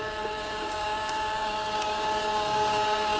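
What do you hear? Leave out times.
MIG welder's wire-feed motor running at full wire speed, its drive rolls pulling welding wire off the spool and through the gun liner: a steady whine over the machine's hum.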